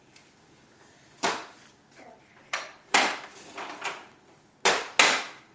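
Plastic push-along baby walker knocking and clattering against a hardwood floor as it is pushed: about half a dozen sharp knocks at uneven intervals, the loudest two close together near the end.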